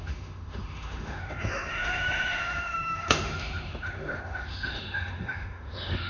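A rooster crowing once, with a single sharp click or clank just after it, followed by a quick run of short clucks.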